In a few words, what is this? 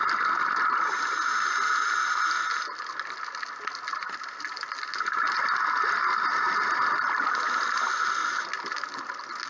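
scuba regulator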